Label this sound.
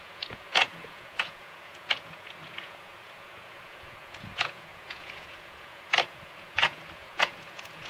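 slime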